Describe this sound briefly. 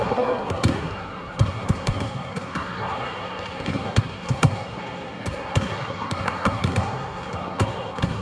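Volleyballs being set, spiked and bouncing on a sports hall floor: a scattered run of sharp smacks and thuds from several balls at once, over players' voices calling across a large hall.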